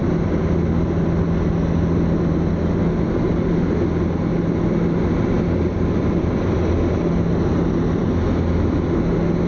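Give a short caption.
Single-engine light aircraft's piston engine and propeller running steadily at takeoff power through the takeoff roll and climb-out, heard inside the cockpit as a loud, even drone.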